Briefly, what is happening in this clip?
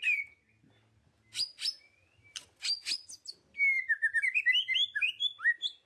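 White-rumped shama (murai batu) singing in bursts of fast, varied whistled phrases separated by short pauses.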